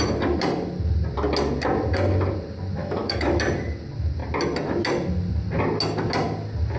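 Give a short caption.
Long-handled ratchet wrench clicking in repeated strokes as it turns the nut on a threaded-rod bushing puller, with metal clinks from the puller parts.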